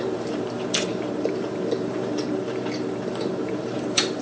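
A person chewing lobster, with wet mouth sounds, and two sharp clicks, about a second in and near the end.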